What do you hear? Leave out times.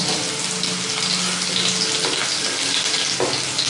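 Crushed garlic and cumin sizzling in hot oil in a nonstick kadhai while a spatula stirs it, scraping, with a few sharp knocks against the pan; the garlic is being fried until it browns.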